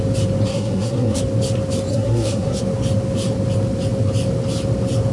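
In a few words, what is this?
paintbrush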